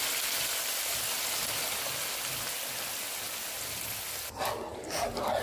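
Chicken masala sizzling in a hot nonstick pan as yogurt thinned with water goes in. The sizzle is a steady hiss that slowly dies down, then cuts off about four and a half seconds in.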